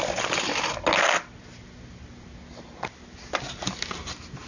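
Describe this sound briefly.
Homemade littleBits and LEGO coin bank working over and over.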